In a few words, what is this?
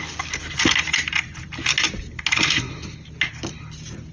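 kit parts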